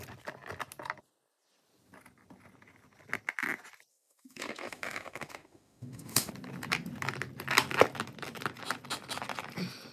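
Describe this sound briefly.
Close handling noises of electrical wires and clear plastic tubing: crinkling, rustling and tearing sounds with scattered sharp clicks, broken by abrupt drops to silence.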